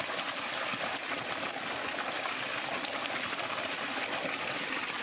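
Water gushing steadily from a pipe outlet into a metal colander of water and splashing as the meat is rinsed in it.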